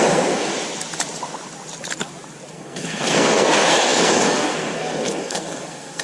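Small waves washing up on a sandy beach, the surf swelling twice, with a few faint clicks over it.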